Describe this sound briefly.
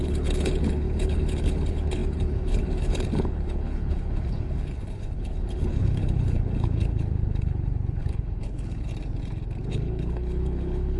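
Yamaha Mio i 125 scooter under way, its small single-cylinder engine droning steadily over a low rumble.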